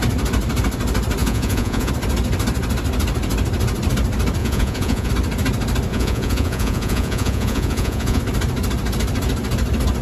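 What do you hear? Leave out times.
Steam road locomotive running under way, heard from its footplate: a steady, dense mechanical rumble of the engine and running gear.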